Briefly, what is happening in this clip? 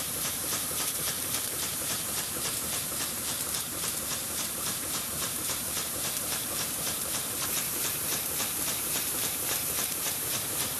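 Homemade brass twin-cylinder steam engine running on steam, its exhaust hissing and puffing in a quick, even rhythm.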